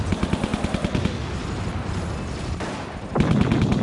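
Rapid, sustained machine-gun fire, a dense rattle of shots that gets louder a little after three seconds in.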